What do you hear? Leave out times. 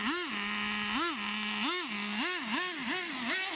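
Traxxas T-Maxx 2.5 nitro RC truck's small two-stroke glow engine, revved up and down over and over as the truck is driven.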